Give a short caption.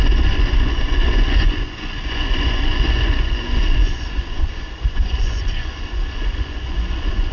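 Wind buffeting the camera microphone in a steady low rumble, over the rough scrape of a snowboard's edge skidding slowly across hard, icy snow crust, barely holding.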